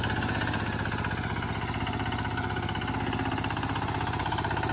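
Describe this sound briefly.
Kubota single-cylinder diesel engine on a two-wheel walking tractor, running steadily under load while the tractor pulls a disc plough through dry soil.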